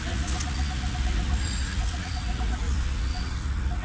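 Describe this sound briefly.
Insects calling: a steady high-pitched whine, with a lower rapid pulsing chirp repeated in short runs, over a low rumble.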